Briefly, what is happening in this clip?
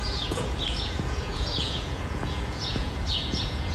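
Birds singing, a dense run of quick chirps and short phrases, over a steady low background rumble of the town.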